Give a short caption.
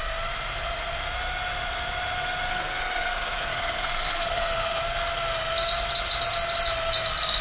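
Corded electric hand drill boring into a metal bar.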